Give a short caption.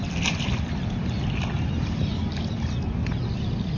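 Riverside ambience.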